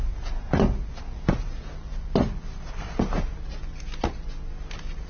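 A walking cane tapping on a hard floor, a series of sharp knocks about one every second.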